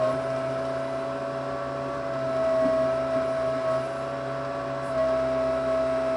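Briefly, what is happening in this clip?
Case 580C backhoe's engine and hydraulics running steadily, heard from the operator's seat, as the boom and bucket are worked. The sound swells briefly a few times under load.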